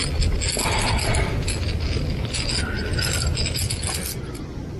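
Irregular clusters of small clicks and rattles from handling a spinning reel and a hooked topwater lure while a white bass is unhooked, over a low rumble; the clicking dies away near the end.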